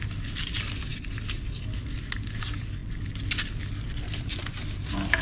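Drone shoulder bag being handled: scattered short rustles and clicks from the bag and its strap, over a steady low hum.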